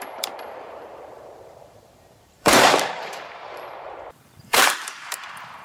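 Two shots from a 9mm Glock pistol firing 115-grain full metal jacket, about two seconds apart. Each shot is sharp and followed by a fading echo that lasts about a second and a half.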